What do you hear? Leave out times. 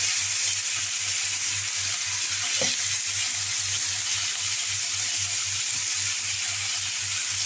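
Bone-in meat chops frying in butter in a pan, a steady sizzle with a few sharper pops of spitting fat.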